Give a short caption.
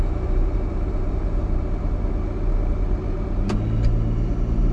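Cummins straight-six turbo diesel pickup driving through the gears of its G56 six-speed manual, heard from the cab. The engine note drops away and comes back several times as gears change, with sharp clicks at the shifts. The gearbox rollover noise carries into the cab more through the new short shifter.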